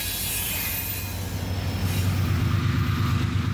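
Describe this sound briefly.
Diesel locomotive engine running as a switching locomotive rolls past, with a thin squeal from its wheels.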